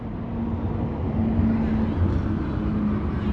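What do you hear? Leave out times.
City bus engine approaching, its low rumble and steady hum growing steadily louder as it draws near.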